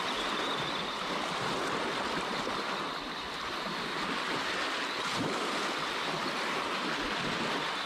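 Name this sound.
waves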